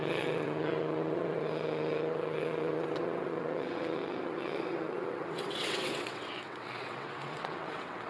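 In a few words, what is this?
vehicle engine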